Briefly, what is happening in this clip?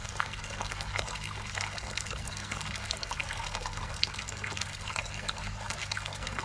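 Water trickling and splashing steadily into a garden koi pond, with a low steady hum underneath.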